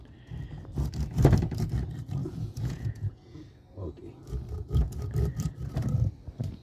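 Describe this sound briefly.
Knife cutting through a large fish's head behind the gills on a stainless steel counter: irregular scraping and crunching, with a few sharp knocks.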